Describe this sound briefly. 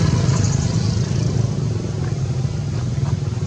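A motorcycle engine running steadily with a low, fast throb.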